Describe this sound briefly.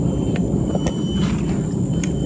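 Steady low rumble of a Dualtron Ultra electric scooter riding over a bumpy dirt trail covered in dry leaves, with a few light knocks and rattles.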